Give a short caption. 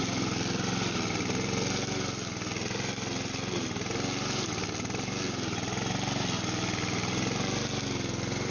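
Husqvarna WB53SE walk-behind rotary lawn mower running steadily while cutting long, overgrown grass. Its engine pitch wavers as the thick grass loads it.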